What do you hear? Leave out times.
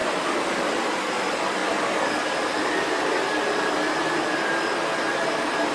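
Sebo Felix upright vacuum cleaner running on a shag rug, its motor whine and powerhead brush roll steady, with the brush roll set to its highest height setting.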